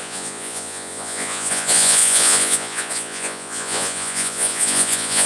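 Crinkling and rustling, as of a wrapper or bag being handled, that grows louder and denser about two seconds in.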